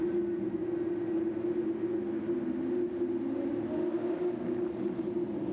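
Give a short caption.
Lamborghini Aventador V12 engines running at steady revs inside a road tunnel, a constant, loud engine note that holds one pitch.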